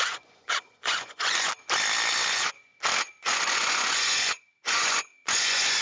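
Cordless impact driver driving a lag bolt through a steel EMT conduit pole into a wooden 4x4 post. It runs in a quick series of short trigger bursts, then in several longer runs of about a second each.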